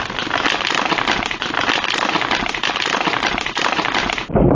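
A plastic bag of frozen Gardein Chicken Scallopini patties crinkling loudly as it is opened and handled: a dense, irregular run of crackles that cuts off about four and a half seconds in.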